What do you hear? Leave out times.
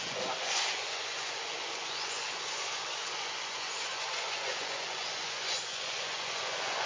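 Outdoor forest ambience: a steady high hiss.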